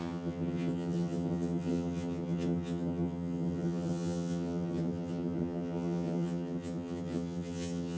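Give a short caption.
Heavy sea surf breaking and washing over a rocky shore, a steady rushing noise mixed with wind on the microphone.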